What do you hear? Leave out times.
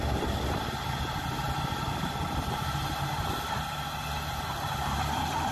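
Diesel engine of a small Komatsu D20-series crawler dozer running steadily while it pushes against a dump truck bogged in mud.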